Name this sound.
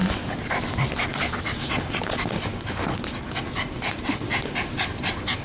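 dog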